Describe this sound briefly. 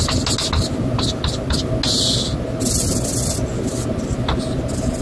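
Chalk writing on a blackboard.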